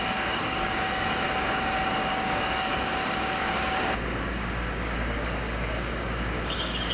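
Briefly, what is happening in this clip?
City street noise with vehicle engines running, shifting abruptly at the edits.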